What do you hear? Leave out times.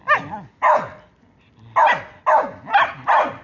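Several Shetland sheepdogs barking rapidly and howling together.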